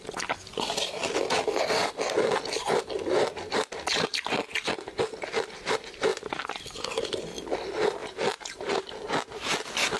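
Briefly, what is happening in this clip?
Powdery frozen ice dusted with matcha being eaten: dense, rapid crunching and crackling bites and chewing, mixed with a metal spoon scraping and scooping into the ice.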